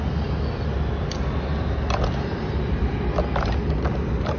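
Freight train rolling past with a steady low rumble, and scattered sharp clicks and knocks from about two seconds in.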